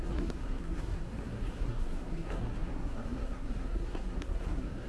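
City street ambience in the rain: a steady low rumble with scattered sharp ticks, like drops hitting close by.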